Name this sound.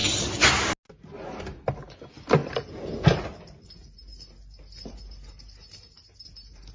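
vacuum cleaner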